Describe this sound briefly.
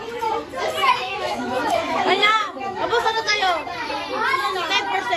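Several adults and children talking and calling out over one another in continuous overlapping chatter.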